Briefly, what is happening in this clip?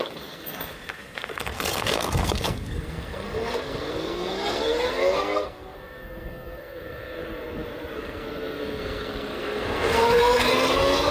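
Zero FX electric motorcycle's motor whining, rising in pitch several times as the bike accelerates, with a steadier, slowly falling whine in between.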